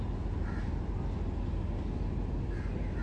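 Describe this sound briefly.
Railway platform ambience: a steady low rumble.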